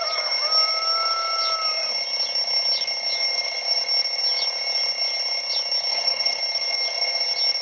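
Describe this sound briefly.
Alarm clock ringing with a steady, unbroken high-pitched tone, over faint regular ticking.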